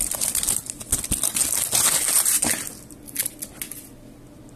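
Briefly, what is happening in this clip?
Thin foil wrappers crinkling and tearing as they are peeled by hand off chocolate eggs, in two long spells with a short pause between.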